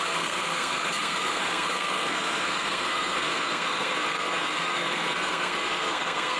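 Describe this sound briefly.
Automatic wood-turning copy lathe running: a steady machine drone with a constant whine in it.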